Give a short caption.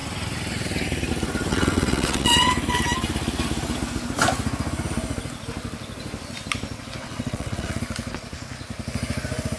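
Small single-cylinder motorcycle engine of a tricycle running close by with a fast, even beat.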